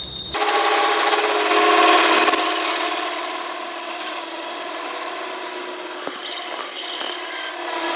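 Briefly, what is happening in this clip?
Metalworking tool noise on steel plate, in several short takes.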